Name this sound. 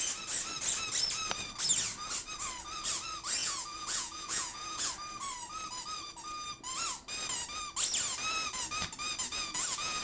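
squeaky toy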